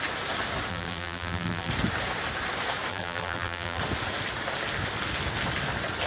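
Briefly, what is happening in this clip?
Heavy rain pouring down and hissing steadily on the street and porch surfaces.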